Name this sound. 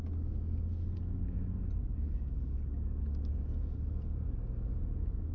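car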